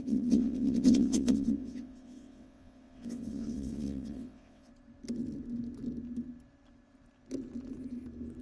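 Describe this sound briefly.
Plastic bottom cover of an Acer Aspire F15 laptop being fitted and pressed down by hand: about fifteen short scraping, creaking bursts of hands working over the plastic, with a few sharp clicks as its clips snap into place.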